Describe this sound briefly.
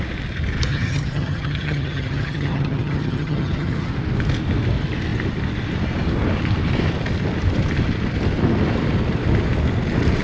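Wind noise buffeting the microphone over the rolling rumble of a Diamondback Mission 2 mountain bike's tyres on a dirt trail on a downhill run. A few sharp clicks and rattles come from the bike.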